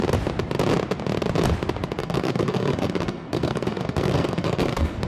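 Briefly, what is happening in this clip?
Daytime fireworks barrage.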